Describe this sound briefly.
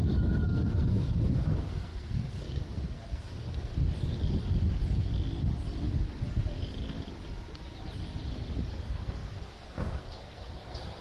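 Outdoor ambience.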